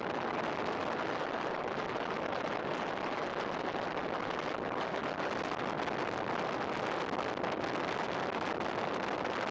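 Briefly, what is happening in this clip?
Steady rush of wind and road noise from a fire engine driving at speed, heard through a microphone mounted on the outside of the truck, with the wind buffeting the microphone.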